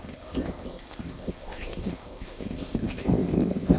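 Distant voices of soccer players and spectators calling and talking, growing busier toward the end, with scattered taps and one sharp thud about three seconds in.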